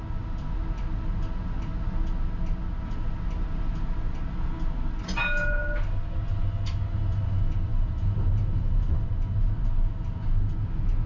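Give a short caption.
CAF Urbos 100 tram running on street track: a steady rumble of the wheels on the rails with a constant electric hum.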